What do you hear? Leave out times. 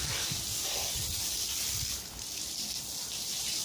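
Water spraying or running, a steady hiss with irregular splashes and knocks, as in washing down dusty ground or a vehicle.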